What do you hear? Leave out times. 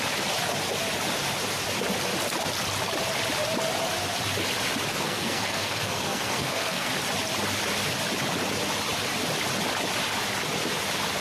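Swimming-pool water splashing and trickling steadily.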